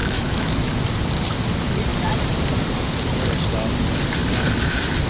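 Steady rush of river water pouring over the dam spillway and running past, an even roar with no breaks.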